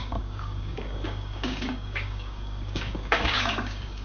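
A person gulping water to swallow a handful of vitamin and mineral pills in one go, with two short noisy gulps, one about one and a half seconds in and one about three seconds in.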